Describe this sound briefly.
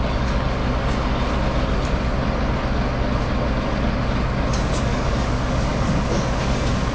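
Karosa Citybus city bus heard from inside the cabin, its engine running as it comes to a stop.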